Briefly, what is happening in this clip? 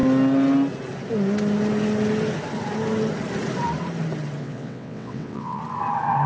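Inside a car driven hard through an autocross course: the engine revs up in several long rising pulls, each dropping off abruptly as the driver lifts or shifts, and the tires squeal through the corners in between.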